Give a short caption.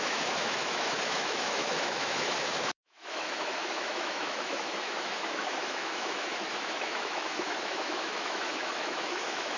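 Steady rush of water from a shallow rocky stream.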